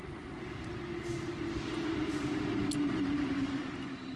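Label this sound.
rumble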